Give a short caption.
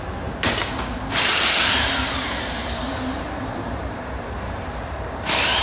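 Hand ratchet wrench clicking and metal tapping as bolts are undone on the underside of a car.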